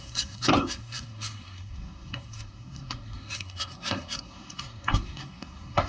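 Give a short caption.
Knife blade scraping the charred skin off a fire-roasted beef tongue over a metal tray, in short rasping strokes with a few sharp knocks.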